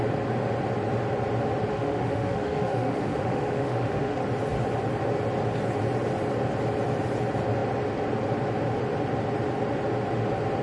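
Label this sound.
fan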